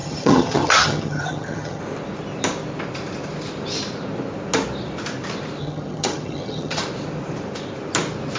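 Side cutters snipping the tails off cable ties that hold a garden-hose rim to wire mesh: about eight sharp snips at uneven intervals, the loudest two near the start.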